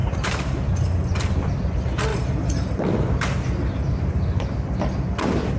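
Sharp, irregular knocks and slaps from a uniformed drill team's footwork as it marches, the loudest about three seconds in and again near the end, over a steady low rumble.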